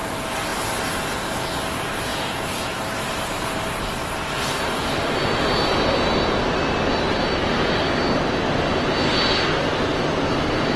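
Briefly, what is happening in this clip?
Airbus A350-900 jet engines at takeoff thrust on the takeoff roll.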